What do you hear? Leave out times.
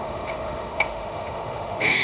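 Cobalt drill bit in a milling machine's spindle squealing as it is fed through 316 stainless plate, cutting cleanly at a slowed speed. The squeal comes in three spells.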